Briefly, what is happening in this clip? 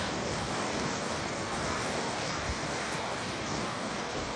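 Ocean surf breaking and washing onto the beach, a steady rushing wash.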